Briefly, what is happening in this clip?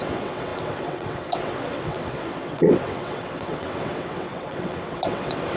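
Slow, irregular computer input clicks, about one per character, as a boot command is entered a character at a time.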